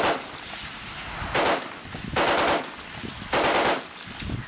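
Automatic gunfire: four short bursts of rapid shots, each well under a second long, roughly a second apart.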